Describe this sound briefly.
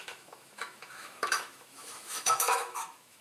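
Irregular clicks and light knocks of hands handling a scooter's fuel gauge float unit, its parts tapping against the gas tank and its opening as it is worked out.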